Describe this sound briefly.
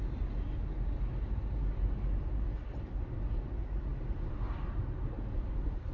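Car driving along a road, heard from inside the cabin: a steady low rumble of engine and tyres, with a low hum that comes and goes.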